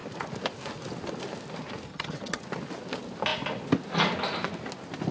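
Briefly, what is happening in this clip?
Cattle milling in a pen, their hooves knocking and scuffing on dry dirt in many short, irregular clicks.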